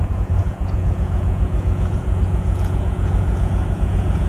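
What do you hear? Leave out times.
Steady low hum of a parked SUV's engine idling, under a light outdoor background noise.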